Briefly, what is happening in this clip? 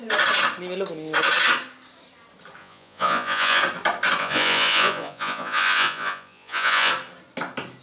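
A steel chisel scraping and cutting a wooden nadhaswaram body as it turns on a hand-pulled rope lathe.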